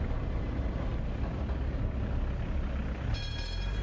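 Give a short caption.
Steel wheels of historic tram 954 and its trailer 858 squealing on a tight curve over the rumble of wheels on rail.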